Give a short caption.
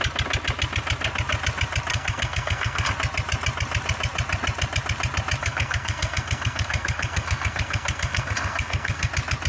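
Two-wheel walking tractor's single-cylinder diesel engine running steadily under load while pulling a plough through wet paddy mud, with an even, rapid beat.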